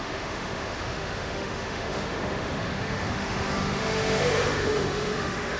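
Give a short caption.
Road traffic.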